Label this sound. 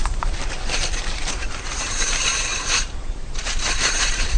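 fence wire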